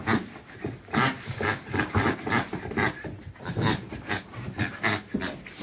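Border collies panting and rummaging in a cardboard box of soft toys: a string of quick, irregular breaths and rustles.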